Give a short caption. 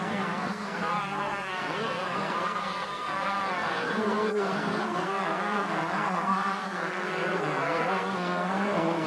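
Several 125cc two-stroke motocross bikes revving hard around the track, their engine notes rising and falling and overlapping.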